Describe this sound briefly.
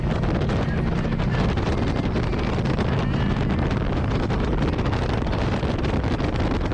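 Steady wind rush on the microphone over a touring motorcycle's engine running at highway cruising speed.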